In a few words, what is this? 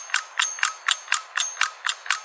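clicking mechanism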